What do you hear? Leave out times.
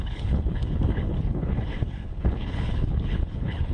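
Wind buffeting the camera microphone and mountain bike tyres rumbling over a dirt trail at speed, with the bike rattling and clicking over bumps throughout.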